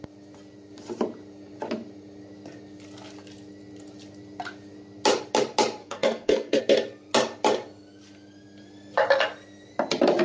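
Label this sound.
food processor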